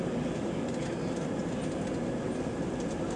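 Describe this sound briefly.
Inside the cabin of an Airbus A319 jet taxiing: the steady hum of the jet engines mixed with the rumble of the landing gear rolling over the pavement, with a few faint ticks.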